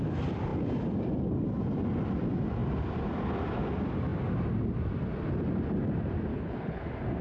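Airliner engine noise, a deep steady rumble whose higher hiss dies away from about three seconds in as the aircraft moves off, with wind buffeting the microphone.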